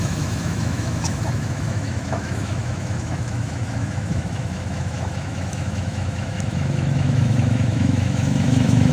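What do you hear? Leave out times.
A flatbed truck passing close on a wet road.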